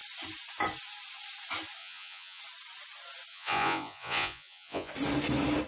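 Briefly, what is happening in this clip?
Hot oil sizzling steadily in a frying pan of chili-garlic prawns as they are lifted out with metal tongs, with a few light clicks of the tongs.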